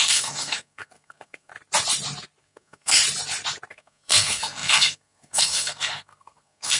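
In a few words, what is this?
simmering curry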